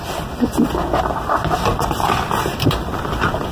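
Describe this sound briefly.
Stiff, cardboard-like pages of a large coloring book being turned and handled, giving scattered light taps and rustles.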